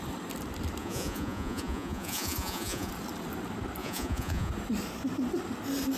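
Gol gappe (crisp hollow puris) being cracked, dipped in pani and eaten: scattered crunches and clicks with wet chewing and squishing. A few short hums from a voice come about four and a half seconds in.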